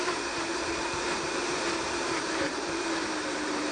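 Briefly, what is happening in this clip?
Vitamix power blender switched on with a click.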